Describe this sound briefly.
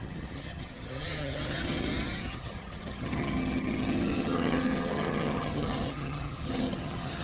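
Motocross bike engine revving up again and again in rising sweeps as it pulls out of turns and down straights, backing off in between.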